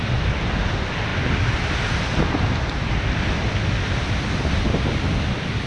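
Wind buffeting the action camera's microphone as the bike rides at about 12 km/h along the water's edge, a steady low rumble, with small surf waves washing in alongside.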